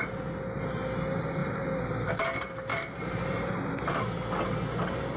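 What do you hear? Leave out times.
Hydraulic rock breaker on a JCB 220 excavator hammering into rock, a steady mechanical racket over the running machine, with a few louder sharp clanks of steel and stone now and then.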